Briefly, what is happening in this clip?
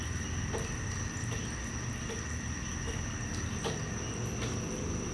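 Small terrarium waterfall running faintly: a steady low hum and high whine.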